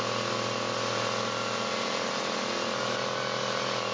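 Random orbital sander with a dust-extraction hose, running on a rough glued-up wooden board to clean off excess glue and smooth the joint: a steady whir with a hum.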